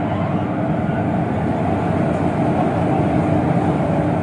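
A stationary WAP-4 electric locomotive humming steadily with its pantograph raised: its blowers and auxiliary machinery running, with a steady low tone under an even rushing noise.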